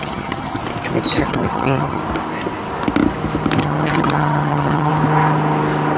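Scattered clicks and knocks, then a steady low hum that comes in about three seconds in and holds.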